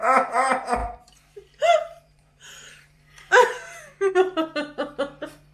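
People laughing in bouts: a run of quick laughs at the start, and a longer run in the second half.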